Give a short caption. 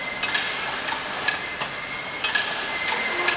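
Crimped wire mesh weaving machine running.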